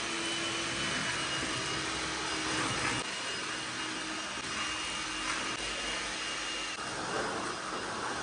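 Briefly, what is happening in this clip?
Cordless Black+Decker stick vacuum running steadily as it picks up dust from the floor.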